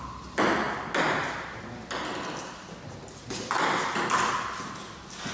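Celluloid-type table tennis ball clicking off bats and the table in a rally, about six hits spaced irregularly from half a second to a second and a half apart, each with a short ring.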